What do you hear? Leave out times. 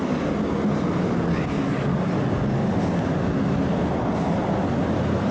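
Loud steady drone of a large ventilation fan.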